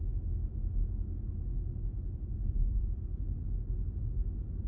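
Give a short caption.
Steady low rumble of a car driving on an open road, heard from inside the cabin: tyre and engine noise.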